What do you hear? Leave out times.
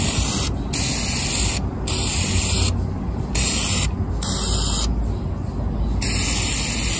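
Aerosol spray paint can spraying in about six hissing bursts with short pauses between them.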